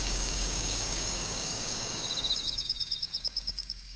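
Night ambience with insects chirping: a steady hiss, then from about two seconds in, rapid pulsed trills at two high pitches, about ten pulses a second.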